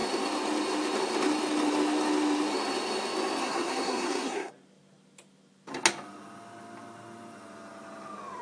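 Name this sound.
coffee machine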